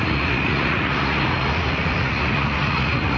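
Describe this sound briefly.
Twin Rolls-Royce BR725 turbofans of a Gulfstream G650ER during a landing rollout, growing louder just after touchdown and running loud and steady with a thin high whine.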